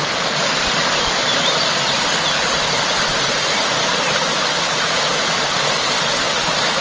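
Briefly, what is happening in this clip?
Clear mountain stream running, a steady, unchanging rush of water.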